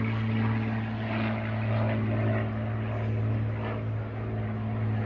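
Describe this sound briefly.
Piston-engined propeller aircraft flying over, its engines making a steady, low, even drone.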